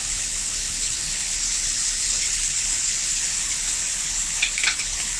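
Chicken wings and meat slices sizzling on a tabletop Korean barbecue grill plate: a steady hiss over a low hum, with a few quick clicks about five seconds in.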